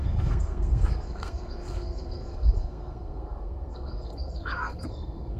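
A small songbird singing quick runs of short, high, repeated notes, about six a second, several times over, with a brief louder, lower call about four and a half seconds in. Low rumble and a few scattered clicks lie underneath.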